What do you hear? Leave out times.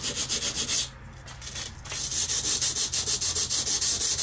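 Sandpaper rubbed back and forth by hand along the steel blade of a KA-BAR knife, stripping the black finish off it. The strokes are quick and rhythmic.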